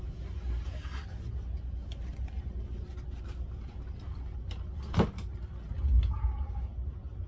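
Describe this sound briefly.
Passengers moving along a train carriage aisle: a steady low rumble.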